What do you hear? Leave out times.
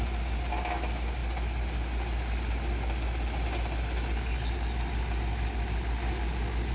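Heavy diesel road-construction machinery running steadily: a backhoe loader driving up close with a load of dirt in its bucket and a road roller working behind it, a deep continuous engine drone with a faint even pulse.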